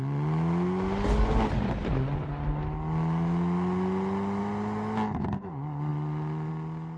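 Car engine accelerating hard through the gears: its pitch climbs, drops at a gear change about one and a half seconds in, climbs again, drops at a second change about five and a half seconds in, then holds steady and fades out near the end.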